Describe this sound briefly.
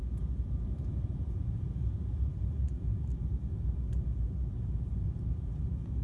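Steady low rumble of a jet airliner's cabin on final approach and landing.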